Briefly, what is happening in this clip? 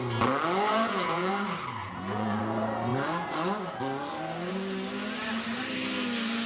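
Rally car engines at full throttle on a stage, revs rising and falling through gear changes and lifts for corners, with several deep dips where a driver backs off before accelerating again.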